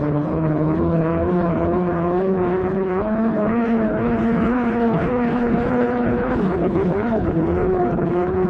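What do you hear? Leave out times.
The 13B rotary engine of a wooden Thai long-tail drag boat, running loud.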